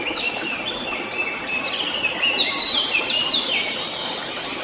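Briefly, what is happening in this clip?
A chorus of many small birds chirping and twittering in quick short notes over a steady hush of flowing water.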